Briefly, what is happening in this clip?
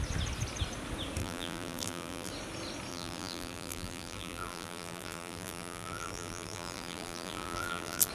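Small birds chirping and calling. Quick high twitters come throughout.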